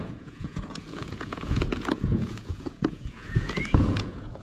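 Packaging and parts being handled while a box is unpacked: crinkling and rustling with scattered knocks and clicks, and a brief rising squeak about three and a half seconds in.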